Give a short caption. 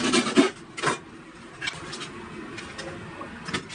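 A hand file scraping across a wooden joint in a few quick strokes.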